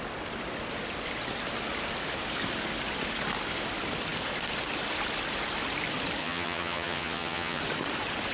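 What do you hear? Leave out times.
Stream water running through and over a beaver dam of piled sticks: a steady rushing trickle, with a few faint clicks here and there.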